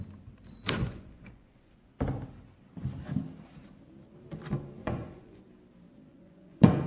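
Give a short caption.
Power drill driving screws into plywood and through a fabric webbing strap.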